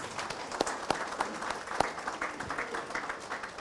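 An audience applauding, many hands clapping, dying away near the end.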